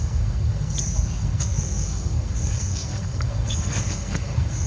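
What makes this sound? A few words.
insect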